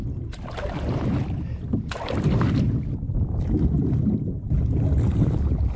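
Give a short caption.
Sea water slapping and splashing against a plastic fishing kayak, with wind buffeting the microphone and scattered knocks of hands and gear on the hull.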